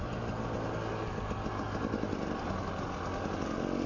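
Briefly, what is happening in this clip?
Dirt bike engine running under way, its revs rising and falling as the rider works the throttle and gears.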